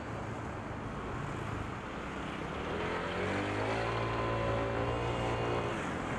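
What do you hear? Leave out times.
Honda Airblade 150 scooter's single-cylinder engine and CVT running under way in traffic, over wind and road noise.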